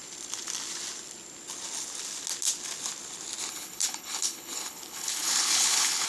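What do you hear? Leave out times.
Bubble wrap being squeezed and crumpled by hand.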